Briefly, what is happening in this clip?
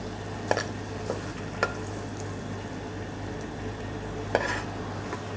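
A stainless-steel ladle clinks and scrapes against a ceramic plate a few times as the chicken is served onto it.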